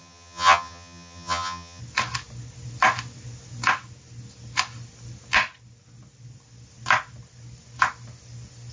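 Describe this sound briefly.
Kitchen knife chopping garlic cloves on a wooden cutting board.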